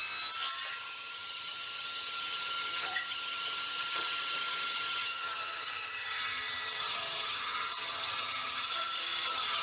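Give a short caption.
Table saw running and ripping strips of scrap wood in three passes. A steady whine comes from the blade spinning free between cuts, and each cut is louder and noisier.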